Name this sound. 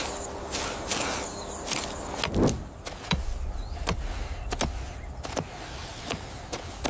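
knocks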